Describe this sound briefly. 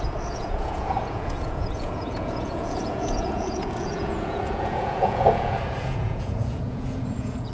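Outdoor ambience.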